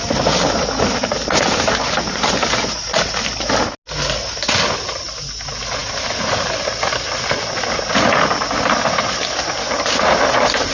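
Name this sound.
leaves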